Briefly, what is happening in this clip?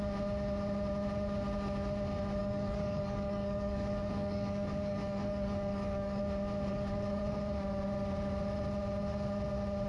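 Chimera 7 FPV quadcopter's brushless motors and 7-inch propellers, a steady multi-tone whine at cruising throttle with wind rush over the onboard camera.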